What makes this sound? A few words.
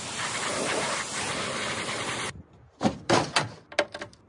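pressure washer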